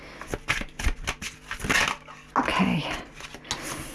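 A tarot deck being shuffled by hand: a run of short card clicks and riffles, the sharpest about halfway through. Near the end a card is drawn from the deck and laid on the table.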